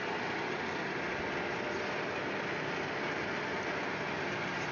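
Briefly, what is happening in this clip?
Clausing Colchester Mascot 1600 engine lathe running under power, giving a steady mechanical whirring that does not change, with a few faint ticks.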